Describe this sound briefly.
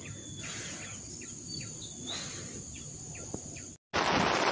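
A steady high insect trill over a soft background.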